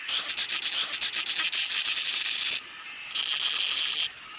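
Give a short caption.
Plastic packaging and a plastic correction tape dispenser being handled and opened: crackling and sharp plastic clicks.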